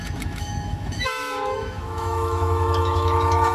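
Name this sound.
train horn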